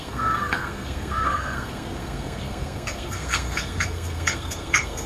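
A bird calls twice, two short arching calls about a second apart. From about two and a half seconds in come irregular sharp clicks, two or three a second, of fingers on a laptop's keys and trackpad.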